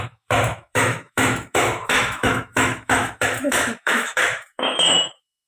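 Raw crab being pounded with a small pestle to crack its shell: a quick run of about fifteen sharp knocks, roughly three a second, the last and loudest with a brief metallic ring.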